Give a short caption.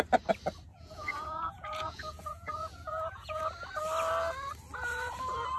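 Month-old chicks and ducklings in a wire pen calling repeatedly, with runs of short clucking calls and some thin high peeps.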